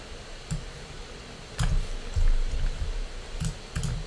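About five faint, scattered clicks of computer keys and mouse buttons, some with a soft low thud, as text is edited.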